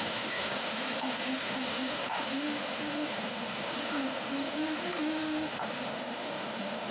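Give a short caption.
Chopped tomatoes sizzling in a ceramic-coated saucepan while a wooden spatula stirs them, knocking and scraping against the pan now and then.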